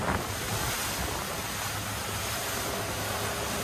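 Wind buffeting the microphone over the rush of choppy water along a moving small boat, a steady noise with no clear engine tone.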